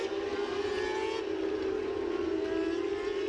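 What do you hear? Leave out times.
Moto2 racing motorcycles at high revs: a loud, steady, high drone from several bikes lapping the circuit, its pitch wavering up and down as they change gear and speed.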